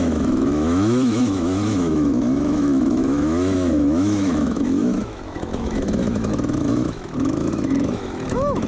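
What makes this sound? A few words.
dirt bike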